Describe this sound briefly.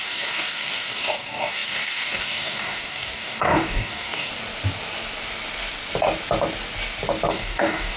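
Sliced mushrooms and parsley sizzling in butter in a non-stick frying pan.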